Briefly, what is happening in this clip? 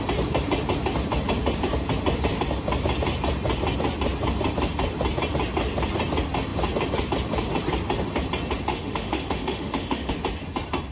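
Chichibu Railway Deki 100 class electric locomotive hauling a freight train of hopper wagons past at close range.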